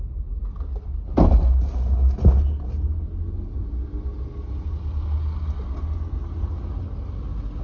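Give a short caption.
Thuds and knocks of shopping being loaded into an SUV's rear cargo area, heard from inside the cabin.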